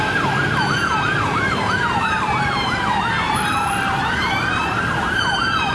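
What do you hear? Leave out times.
Several police sirens sound at once, overlapping at different pitches.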